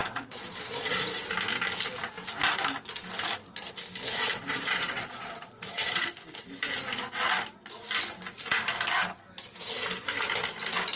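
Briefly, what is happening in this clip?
Metal spoon stirring frozen cut okra in a pot, scraping and clinking against the pot in repeated strokes with short pauses.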